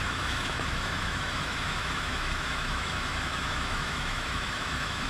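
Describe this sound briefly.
Sport-fishing boat's engines running steadily under way, with the rushing wash of the wake behind the stern.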